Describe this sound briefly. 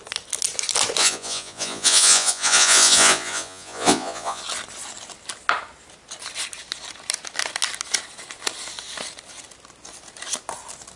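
Crinkling and tearing of plastic packaging as a surprise egg is unwrapped and opened, with a couple of sharp clicks as the hard plastic capsule is pried apart at its seam.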